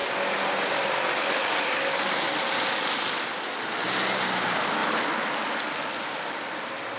Parkhurst Road, London - Out on the Street
Late afternoon recording, sun is setting. Standing awkwardly on the street with a recorder + microphone. Shotgun mic, blimp. People seemed to be avoiding me when they sit my equipment by crossing the street.
London, UK, 5 March 2016, 17:00